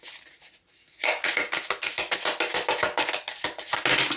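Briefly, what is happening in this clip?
A deck of oracle cards shuffled by hand, a fast run of crisp card flicks.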